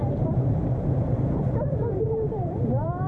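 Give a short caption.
A steady rushing noise like running water.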